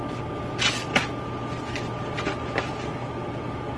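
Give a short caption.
A steady low hum in a small room.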